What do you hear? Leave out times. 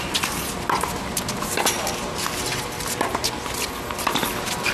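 Tennis ball being struck with rackets in a rally.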